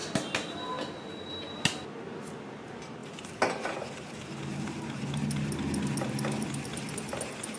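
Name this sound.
sieve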